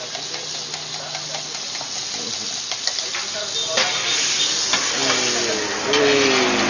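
Roti John frying on a hot griddle: steady sizzling with sharp metal ticks of a spatula, about two or three a second. About four seconds in, the sizzle swells into a much louder hiss.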